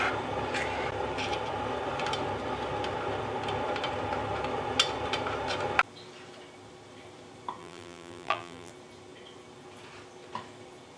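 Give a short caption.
Ceramic plates and bowls clinking and knocking as they are picked up, turned over and set back down, in a scatter of short clinks with a few louder clusters of handling.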